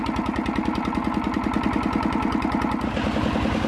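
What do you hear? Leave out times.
Portable drum concrete mixer's small engine running steadily, with the drum turning a load of gravel and wet cement.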